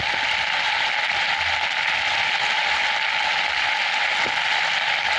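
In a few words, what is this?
frying food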